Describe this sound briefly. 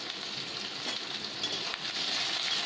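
Chopped onions frying in hot oil in a kadhai, a steady sizzle, stirred with a metal spatula against the pan.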